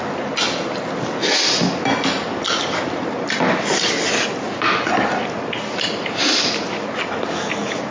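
Close-miked eating sounds: a man chewing a spicy pan-fried kimchi dumpling, with irregular wet mouth smacks and clicks, and chopsticks tapping on dishes now and then.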